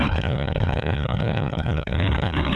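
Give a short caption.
Dirt bike engine heard from an onboard camera, revving up and falling back again and again as the rider works the throttle around a motocross track, under a constant rush of wind noise.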